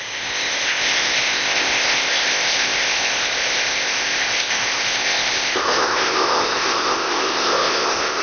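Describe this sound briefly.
Torrential rain and hail pounding down in a violent wind-driven storm, a loud, dense hiss.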